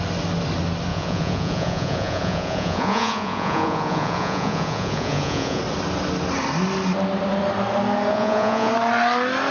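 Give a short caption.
Ferrari 599 GTO's V12 on straight-piped exhaust, very loud.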